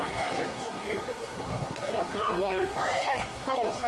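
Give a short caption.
Several people's voices talking and calling out across a softball field, overlapping.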